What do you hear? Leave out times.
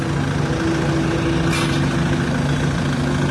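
Kubota L5018VN tractor's four-cylinder diesel engine idling steadily.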